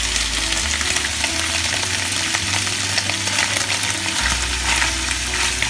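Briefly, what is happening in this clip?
Boiled, still-wet beef tetelan (beef offcuts with fat and sinew) sizzling loudly in hot oil in a stainless steel frying pan, just added, with the scrapes and clicks of a plastic spatula stirring it.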